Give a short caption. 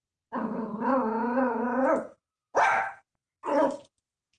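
Chihuahua growling and barking at a stuffed toy horse.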